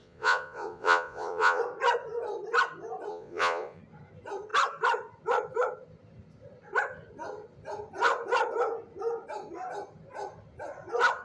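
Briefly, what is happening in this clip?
Dogs barking in a shelter kennel block, many sharp barks overlapping in long runs, with short lulls between the runs.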